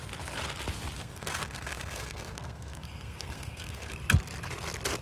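Crinkling of plastic bags and dry leaves, then a steady hiss of gas from a portable butane canister stove being lit, with two sharp igniter clicks in the second half.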